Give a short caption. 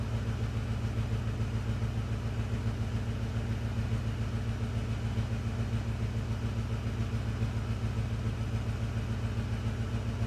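1985 Ford Mustang GT's 5.0 V8, on its stock exhaust, idling with a steady slow rumble as it warms up from a cold start after two months of standing.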